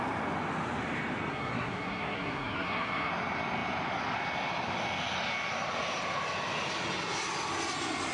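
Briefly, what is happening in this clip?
Jet airliners' engines passing low overhead on landing approach.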